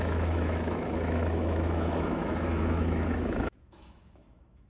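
Helicopter flying overhead: loud, steady rotor and engine noise with a strong low hum, cutting off suddenly about three and a half seconds in.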